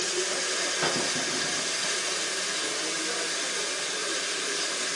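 Steady hiss of steam escaping from a standing steam locomotive, LMS Jubilee class 4-6-0 No. 45596 'Bahamas', with a single knock about a second in.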